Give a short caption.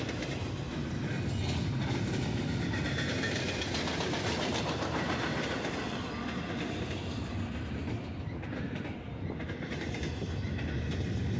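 Double-stack intermodal train's well cars rolling past close by: a steady rumble of steel wheels on rail with a running clickety-clack, swelling and easing slightly as the cars go by.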